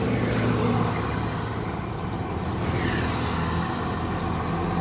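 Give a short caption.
Volvo FM 400 tipper truck's diesel engine running as the truck drives past on the road, its engine note rising and falling, with motorbikes and scooters passing.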